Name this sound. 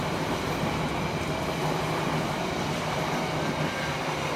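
train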